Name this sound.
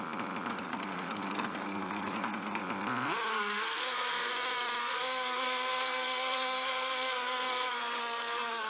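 nitro engine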